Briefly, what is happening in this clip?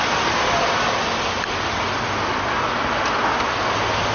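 Steady outdoor road-traffic noise from passing vehicles, with a few faint clicks.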